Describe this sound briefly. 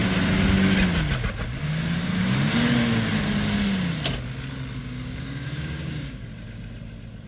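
Ram 2500 pickup's diesel engine revving as the truck is driven in circles.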